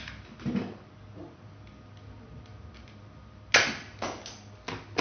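Plastic toy dart pistol being handled with a few light clicks, then a sharp loud snap a little before the end as it fires a suction-cup dart, followed by a few more plastic clicks.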